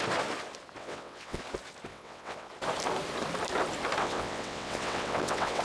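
Lake water splashing and sloshing as a windsurf sail topples into the water and the rider scrambles on the board, in many small irregular splashes that grow louder about three seconds in.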